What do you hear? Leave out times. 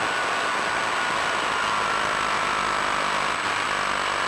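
Multiplex Easystar's electric motor and pusher propeller running in flight, a steady whine over a loud rushing hiss of wind and prop noise.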